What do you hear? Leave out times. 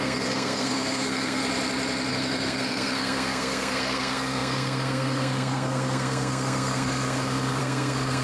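Inboard diesel engine of a sea-fishing boat running steadily under way, a constant low hum, with the rush of water and wind along the hull.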